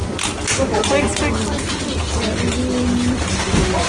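Indistinct background voices over a steady low hum, with a few sharp clicks in the first second and a half.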